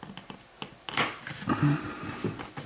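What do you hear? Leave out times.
Scattered light clicks and taps of fingers handling and pressing thin peel-and-stick metal tile pieces onto a backsplash.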